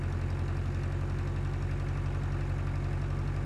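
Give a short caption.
Heavy diesel engine of earthmoving machinery running at a steady low pitch.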